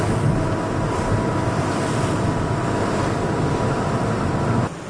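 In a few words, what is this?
bow wave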